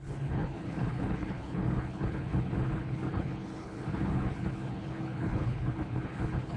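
Car driving along a road, heard from inside the cabin: a steady low hum of engine and tyre noise that cuts in suddenly right at the start.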